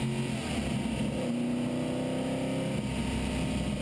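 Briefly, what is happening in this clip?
Vintage race car's carbureted engine at racing speed, heard from inside the cockpit, its pitch rising and falling again and again as it accelerates, lifts and changes speed through the corners.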